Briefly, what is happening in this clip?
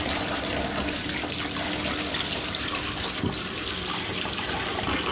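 Bath tap running steadily, its stream pouring into a partly filled bathtub, with a few brief knocks along the way.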